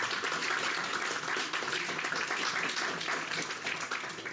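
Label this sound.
applause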